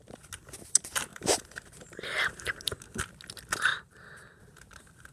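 Close crunching and clicking: an irregular run of sharp clicks with a few rustles, loudest in the first half and dying away near the end.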